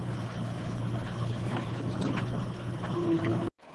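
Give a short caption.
JCB backhoe loader's diesel engine running steadily under load while the backhoe digs and dumps soil and rock, with scattered sharp knocks.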